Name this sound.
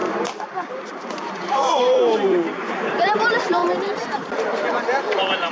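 cricket bat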